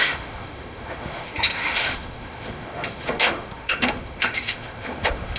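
Scattered light clicks and knocks of cooking gear being handled, a handful spread across the middle and end, after a brief hiss at the very start.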